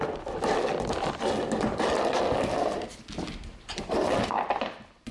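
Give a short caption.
Plastic ball toy scraping, rattling and knocking across a hard floor as a puppy paws and noses it along.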